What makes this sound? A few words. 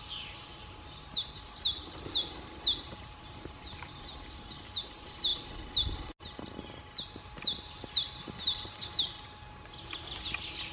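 bird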